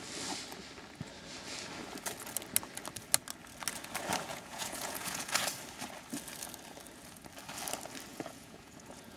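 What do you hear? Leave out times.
Rustling and crinkling of clothing, gear and brush with footsteps on rocky ground as a hunter moves and handles his kit, with a few sharp clicks.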